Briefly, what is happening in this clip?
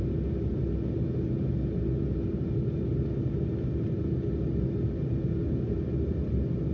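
Steady low rumble of an airliner's cabin in flight, with a constant hum underneath, as the plane descends toward landing.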